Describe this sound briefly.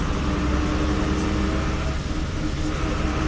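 Jelcz M121M city bus on the move, heard from inside the passenger cabin: a steady engine hum mixed with road noise.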